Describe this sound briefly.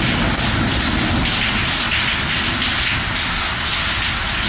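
Steady rain falling in a thunderstorm, a constant hiss with single drop hits sounding through it. Low rumbles of thunder swell and fade several times.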